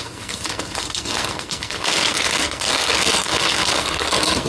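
Small clear plastic zip-lock bag crinkling as it is handled and pulled open by hand, with scattered light crackles at first and a denser run of crinkling from about one and a half seconds in.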